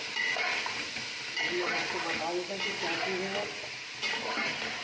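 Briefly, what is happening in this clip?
Chicken pieces sizzling in oil with yogurt and spices in a stainless steel pot while a spoon stirs them, scraping and knocking against the pot a few times.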